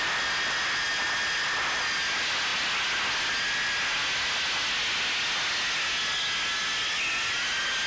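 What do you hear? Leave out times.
Micro quadcopter's Emax 1106 brushless motors spinning 2-inch props inside ducts, heard from the onboard camera in flight: a steady high whine whose pitch shifts slightly up and down, over a constant hiss.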